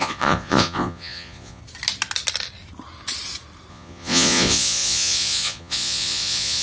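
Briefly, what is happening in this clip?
Aerosol can of Duplicolor copper wheel coating spraying paint onto a wheel. First come a few sharp clicks and rattles.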